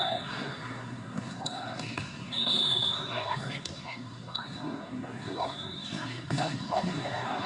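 A volleyball struck and bounced on an indoor court, a few sharp separate thwacks among the players' voices.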